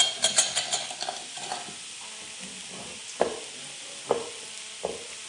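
Stainless steel bowls clinking and knocking as they are handled, with a quick run of clinks at first and then three single ringing knocks about a second apart. Under them, minced chicken sizzles steadily in a frying pan.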